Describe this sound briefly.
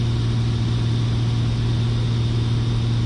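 Piper Cherokee Six's six-cylinder Lycoming engine and propeller droning steadily in cruise flight, heard from inside the cabin as an even low hum.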